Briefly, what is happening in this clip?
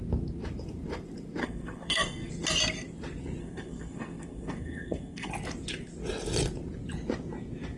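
Close-up chewing of juicy pomelo segments.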